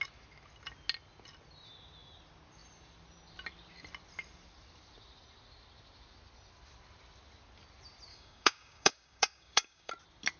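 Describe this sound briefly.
Batoning firewood: a baton knocking on the spine of a knife driven into a small log on a chopping stump, splitting it into kindling.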